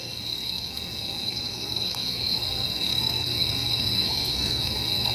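Crickets chirping in a steady, high, continuous trill, with one sharp click about two seconds in.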